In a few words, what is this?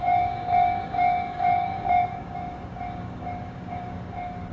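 crossing bell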